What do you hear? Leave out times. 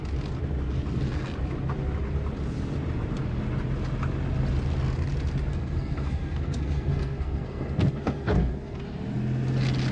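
Suzuki Kei Works' small three-cylinder 660 cc turbo engine running steadily at low speed as the car creeps along, with no deep rumble from the drivetrain: the noise appears cured by the newly replaced viscous coupling.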